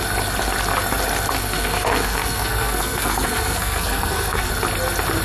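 Honey-garlic sauce simmering around salmon steaks in a skillet: a steady bubbling with many small pops.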